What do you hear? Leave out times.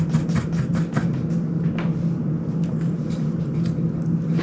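A steady hum runs throughout, with a run of light clicks and ticks from small tools and parts being handled on a soldering bench.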